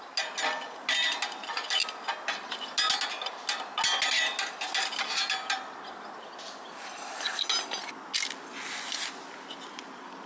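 Thin wood kindling and a fire-starter cube being handled in a small folding steel wood stove: a run of clicks, knocks and scrapes, busiest in the first half and sparser later.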